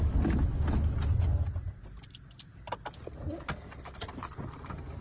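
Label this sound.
car engine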